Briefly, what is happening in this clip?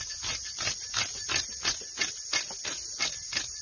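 A knife scraping the scales off a water snake's skin against a bamboo log.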